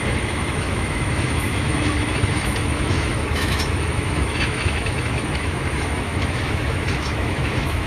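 Indian Railways ICF passenger coaches rolling past close by: a steady low rumble of wheels on rail, with a few faint clicks.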